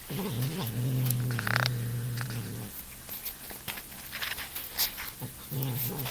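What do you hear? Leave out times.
Domestic cat growling low while eating, guarding its food.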